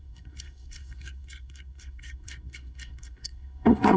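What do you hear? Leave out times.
Small metal clicks and rattles of an adjustable wrench working the mounting nut of a panel toggle switch loose.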